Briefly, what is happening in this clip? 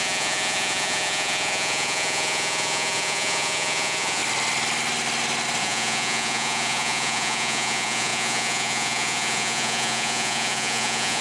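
A truck's auxiliary power unit (APU), a small diesel engine, running steadily at idle.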